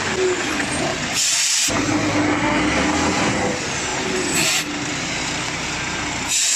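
Heavy FAW J6P dump truck's diesel engine running at low speed as the truck creeps forward, with three short hisses of air from its air brakes about one and a half, four and a half and six and a half seconds in.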